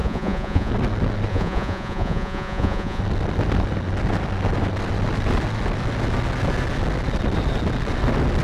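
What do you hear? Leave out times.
BMW K1200R Sport's inline-four engine running under way at road speed, heard with heavy wind noise on the microphone.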